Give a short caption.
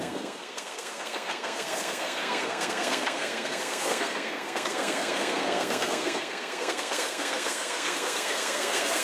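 A GE C40-9W freight locomotive's air horn sounds three long blasts.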